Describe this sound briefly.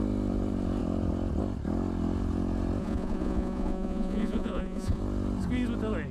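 Yamaha YZ250F's four-stroke single-cylinder engine running hard, its revs rising and falling with the throttle.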